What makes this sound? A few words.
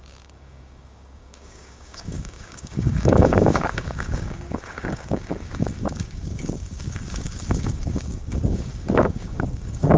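bicycle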